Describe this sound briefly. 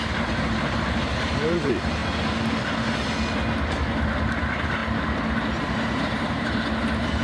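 A long freight train rolling across a steel railway bridge: a steady rumble of locomotives and wagons with a constant low engine drone.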